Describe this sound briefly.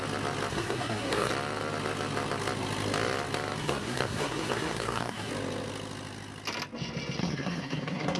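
The small two-stroke petrol pony starting engine of a DT-75 crawler tractor starts up suddenly and runs fast.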